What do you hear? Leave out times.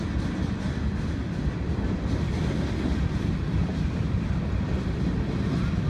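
Freight train cars rolling past at a grade crossing: a steady rumble of steel wheels on the rails.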